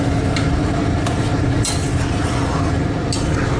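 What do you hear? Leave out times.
Hot water poured into a steel kadai of frying curry.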